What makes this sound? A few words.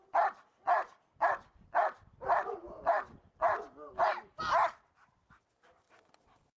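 dog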